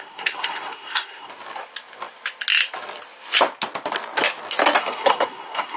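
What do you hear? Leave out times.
Two Beyblade metal-wheel spinning tops clashing as they spin in a plastic stadium.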